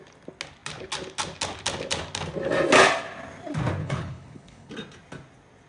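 Washed rice tipped from a plastic colander into a metal pot of stew: a quick run of sharp taps and clicks, about four a second, then a loud rush of rice sliding out near three seconds in, and a few last taps.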